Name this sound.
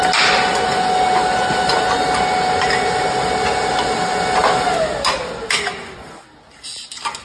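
electric motor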